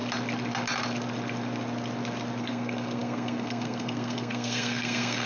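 Pieces of redfish (sébaste) fillet sizzling in hot oil in a stainless steel frying pan on a portable camping gas stove, with a few sharp crackles about half a second in. The sizzle swells near the end as another piece is laid in. A steady low hum runs underneath.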